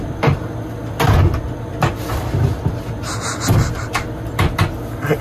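Hard plastic knocks and clunks as the top section of a composting toilet is set onto its base: six or so sharp knocks, the loudest about a second in.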